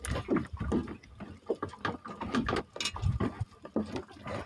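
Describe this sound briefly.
Irregular clicks, knocks and rustles of a freshly caught fish being unhooked by hand against the wooden boat.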